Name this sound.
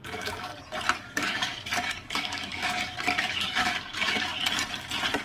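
liquid pouring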